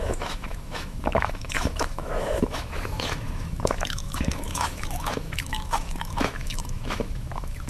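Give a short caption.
Close-up chewing and crunching of a mouthful of pho with raw bean sprouts and herbs, wet and crisp, with many short sharp clicks of chopsticks and a metal spoon against a glass bowl scattered throughout.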